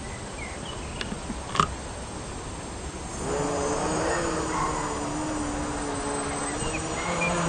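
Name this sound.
quadcopter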